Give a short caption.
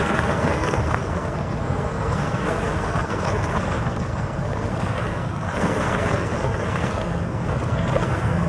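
Wind rushing over the microphone with harbour water washing in the background: a steady noise that swells and eases in irregular gusts, with a low rumble underneath.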